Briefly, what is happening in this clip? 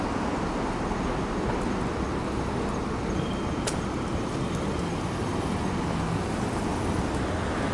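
Steady road traffic on a multi-lane street.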